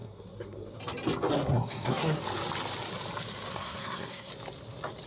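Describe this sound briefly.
JCB tracked excavator's diesel engine running under load as its steel bucket scrapes and prises into a slope of layered rock, with stones and rubble clattering and sliding down in repeated bursts.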